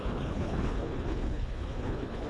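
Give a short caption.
Ocean surf breaking and washing up the sand, a steady rush of white water, with wind buffeting the microphone.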